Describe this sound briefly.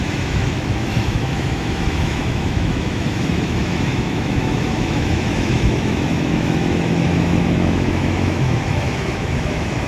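Steady outdoor city ambience heard from high up: a low hum of road traffic from the avenues below, with indistinct voices of people nearby.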